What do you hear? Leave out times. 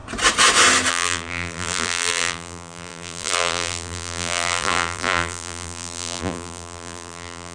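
Pizza peels scraping and sliding across a pizza stone as a raw pizza is pushed off onto it.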